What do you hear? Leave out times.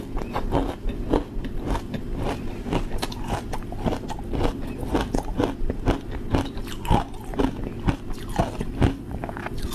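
Crushed matcha-flavoured ice being bitten and chewed close to a lapel microphone: a continuous run of crunches and cracks as each spoonful is broken up in the mouth.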